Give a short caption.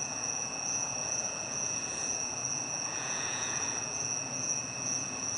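Crickets trilling steadily: one high, continuous trill.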